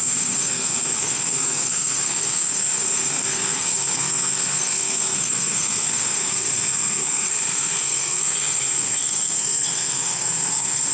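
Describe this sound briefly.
Steady, high-pitched drone of insects, with several short runs of quick chirps.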